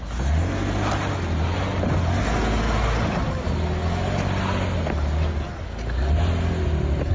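Four-door Jeep Wrangler's engine running at low speed under load while rock crawling over slickrock, swelling and easing off a few times as the throttle is worked, with a short lull just before the middle.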